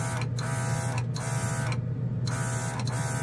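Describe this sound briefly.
Battery-powered mini airbrush compressor running with a steady whirring hum, while the Gaahleri airbrush hisses as it sprays primer.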